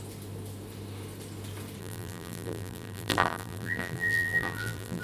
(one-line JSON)
{"title": "Penryn, Cornwall, UK - Breakfast at St Gluvias st", "date": "2013-02-27 13:12:00", "description": "Sittin in our kitchen, cooking Sausage n egg Sandwiches mmmmm", "latitude": "50.17", "longitude": "-5.10", "altitude": "9", "timezone": "Europe/London"}